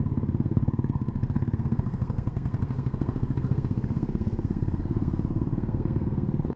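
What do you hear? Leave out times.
Motorcycle engine running under way, its note shifting a little with the throttle.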